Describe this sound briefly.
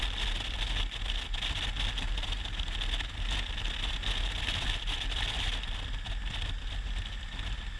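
Honda Africa Twin's parallel-twin engine running steadily at road speed, under a loud, even rumble of wind buffeting the camera microphone. There are no shifts or revs and no sudden sounds.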